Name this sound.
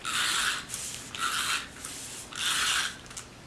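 tape runner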